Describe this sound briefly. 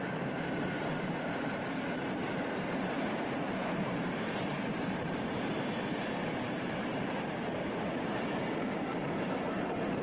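Long freight train of empty flat wagons passing close by at speed: steady, loud noise of wheels on rail.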